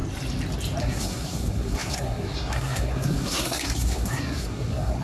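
Water dripping and splashing in small irregular drops over a low rumble, cut off for an instant near the end.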